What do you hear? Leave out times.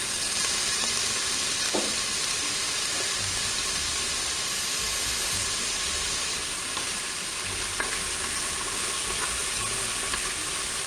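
Frozen chopped onions sizzling in hot olive oil in the preheated bowl of a Cookeo multicooker on its browning setting: a steady hiss.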